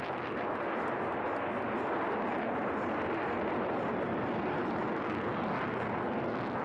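Jet engine noise from a pair of military display jets, loud and steady without a break.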